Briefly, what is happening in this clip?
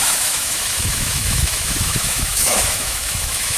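A conical bamboo plunge-basket fish trap is slapped down into shallow river water over and over.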